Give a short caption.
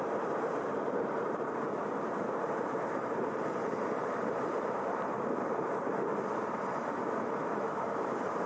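Steady road and tyre noise of a car driving at speed on a highway.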